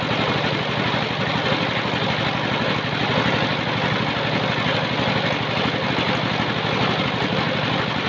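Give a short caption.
A sawmill's engine running steadily and loud.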